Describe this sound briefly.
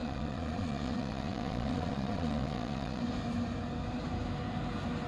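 New Holland 2100 self-propelled forage harvester running steadily under load while chopping corn, a constant heavy machine drone with a steady hum.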